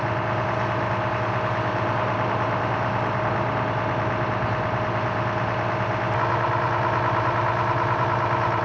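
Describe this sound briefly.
Vehicle engine idling steadily, a constant hum with a high steady whine over it.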